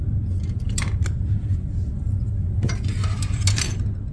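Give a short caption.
Hard plastic model-kit sprues and loose parts clicking and clacking as they are handled and set down.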